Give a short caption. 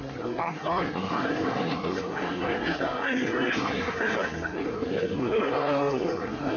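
Chatter: several people talking at once, overlapping conversations in a room, with no other sound standing out.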